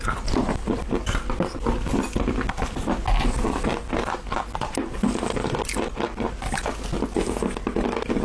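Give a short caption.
Close-up crunching and chewing of hard, chalky mineral chunks, a dense run of crisp snaps and cracks as pieces are bitten off and ground between the teeth.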